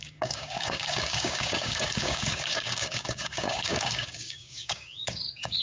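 Wooden pestle pounding and grinding raw green mango, onion and green chilli in a stone mortar: a wet, dense crushing for most of the time, then a few separate knocks of the pestle near the end.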